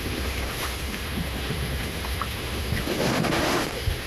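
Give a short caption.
Pond water trickling steadily while a crowd of goldfish and koi jostle at the surface.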